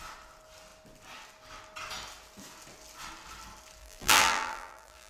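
Steel beams of a boltless metal shelving unit being knocked into their uprights: a few light knocks, then one loud metallic bang about four seconds in.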